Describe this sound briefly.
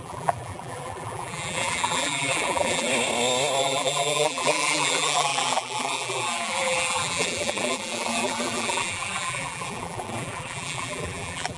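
KTM 150 SX two-stroke motocross bike riding laps, its engine revving up and down through the gears.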